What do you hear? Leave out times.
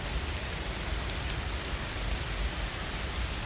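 Summer rain falling steadily, an even hiss of rain with no breaks.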